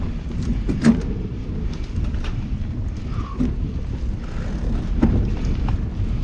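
Mountain bike riding over a rough dirt singletrack, heard from a handlebar-mounted camera: wind buffeting the microphone and tyres rumbling on the dirt, with clattering knocks from the bike over bumps, the sharpest about a second in.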